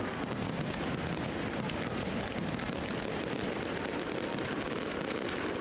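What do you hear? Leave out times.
Fireworks display going off in a dense, unbroken barrage of bangs and crackles, loud and even in level.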